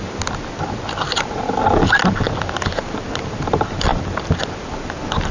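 Irregular underwater clicks and knocks as a speargun and a speared grouper are handled; the loudest comes about one and a half seconds in, with another sharp knock about three and a half seconds in.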